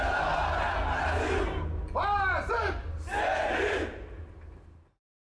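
A body of soldiers shouting their unit motto in unison as a battle cry, 'Em defesa da pátria, Brasil!': one long shout, then two shorter ones, over a low rumble. The sound cuts off suddenly about four and a half seconds in.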